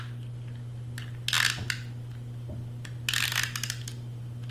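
Hand-held tape runner rolled across paper, laying adhesive tape with a ratcheting whir: two strokes of about half a second, a second or so apart, and a brief third near the end.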